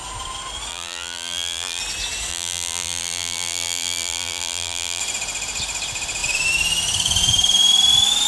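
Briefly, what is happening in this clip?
Align T-Rex 500 electric RC helicopter with a Scorpion brushless motor spooling up from rest.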